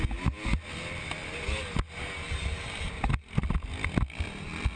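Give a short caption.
Motocross bike engine revving up and down as it races over a rough track. It is heard through a loosely attached helmet camera that rattles and knocks constantly, half burying the engine.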